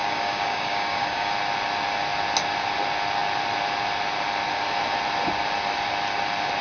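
Steady background hum and hiss of the recording room, fan-like, with a steady tone running through it. Two faint mouse clicks come through it, one just after the start and one about two seconds in.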